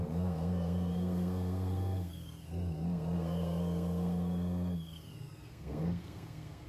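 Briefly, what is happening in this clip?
Cummins L10 diesel engine in an International truck, heard from inside the cab, pulling up through the gears of a 13-speed transmission. The revs climb in each gear, with a whine rising alongside.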